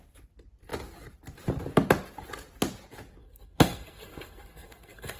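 A small cardboard box being handled and opened by hand: irregular sharp cardboard knocks and flap clicks with rustling between them, the loudest about three and a half seconds in.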